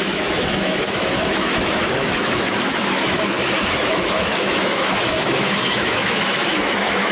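Ride-on miniature railway train running along its track, heard from on board: a steady rumble of wheels on the rails with a steady hum underneath and a few faint ticks.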